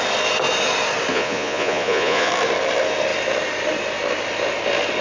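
Handheld electric mixer running steadily, its beaters whipping mascarpone and eggs in a glass bowl, with one sharp click near the start.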